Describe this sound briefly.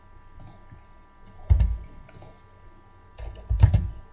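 Computer mouse clicking now and then.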